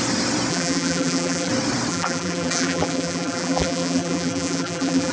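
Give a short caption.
Steady low mechanical hum of kitchen ventilation.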